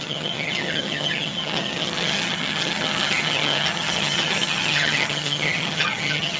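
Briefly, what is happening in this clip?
Steam-hauled train rolling slowly into a station on a curve: a steady low rumble with repeated short, high squeaks and chirps over it.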